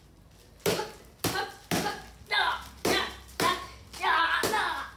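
Toy swords clacking together in a play sword fight: a run of about nine sharp knocks, roughly two a second, starting about a second in, with a child's voice between strikes.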